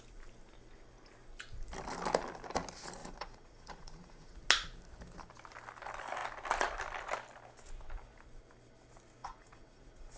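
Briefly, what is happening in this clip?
Close-miked eating sounds: chewing and lip-smacking on a jalapeño cheddar sausage.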